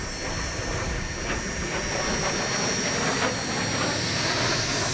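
Fouga CM.170 Magister's twin Turbomeca Marboré turbojets in flight: a steady jet rush with a thin high whine. It grows a little louder in the second half.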